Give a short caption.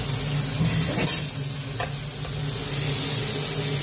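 Thin slices of meat sizzling steadily on a ridged grill plate, with a few sharp clicks of metal tongs against the plate.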